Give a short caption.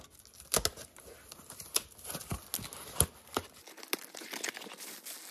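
Box cutter slitting the packing tape on a cardboard box, a run of sharp scrapes and taps.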